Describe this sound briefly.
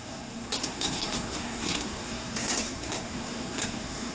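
A cat eating dry kibble from a bowl.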